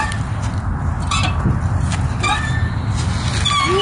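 Bucket swing squeaking as it swings, a short gliding squeak about once a second, in time with the swing's motion.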